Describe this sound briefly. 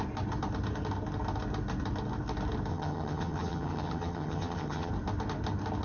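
Water at a rolling boil in a steel pot, a steady bubbling and rattling, with a faint steady hum underneath.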